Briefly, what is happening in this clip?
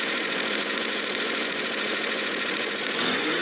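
Small motor of a DIY model tractor running steadily.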